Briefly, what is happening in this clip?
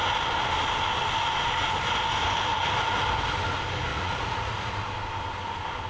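Yamaha MT-03's 321 cc parallel-twin engine running under way at low speed, mixed with wind rush.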